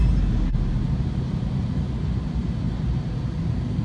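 Steady low rumble with a light hiss from an Otis Hovair air-cushion people-mover tram running along its guideway, opening with a brief loud burst and easing off slightly toward the end.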